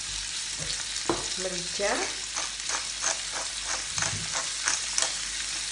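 Scallops sizzling steadily in hot oil in a small stainless steel frying pan. From about two seconds in, a pepper mill is twisted over them, with short grinding clicks about three a second for some three seconds.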